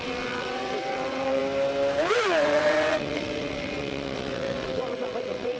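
Sport motorcycle engine running at steady cruising revs, its pitch sagging slowly, with one quick throttle blip about two seconds in where the pitch shoots up and drops straight back, along with a short burst of rushing noise.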